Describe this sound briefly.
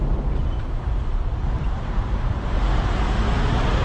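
Car on the move: steady engine and road rumble.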